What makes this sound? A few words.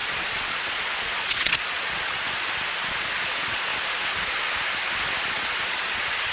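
noise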